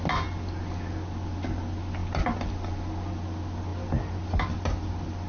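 A few scattered knocks and clicks, about five in all, as seasoned chicken wings are set one by one into an air fryer basket, over a steady low hum.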